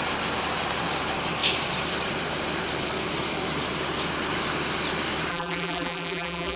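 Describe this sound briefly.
Steady background noise with a constant high-pitched hiss over a low, even rumble, and no distinct events.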